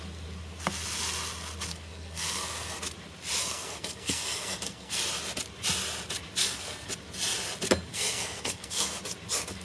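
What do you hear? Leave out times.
Hands kneading, squeezing and pressing slime, giving a steady run of sticky crackles, clicks and small pops.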